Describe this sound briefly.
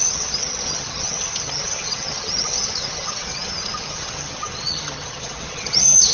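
Nature-sound ambience of many small birds chirping and twittering continuously in a high register.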